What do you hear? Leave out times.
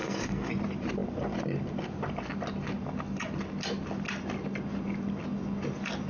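Close-miked chewing of crispy glutinous-rice-battered sweet and sour pork, with many short sharp crunches and bites scattered throughout. A faint steady low hum runs underneath.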